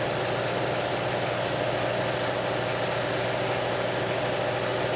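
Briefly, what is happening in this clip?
A motor running steadily with a constant, even hum, typical of a hydraulic press's pump unit idling while the ram stands still.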